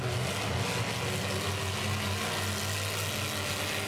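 Engines of several demolition-derby cars running at once in the arena: a steady low drone over a wash of noise.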